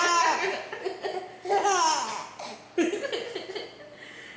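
A baby laughing, his first laughs, in three peals of laughter that die down near the end.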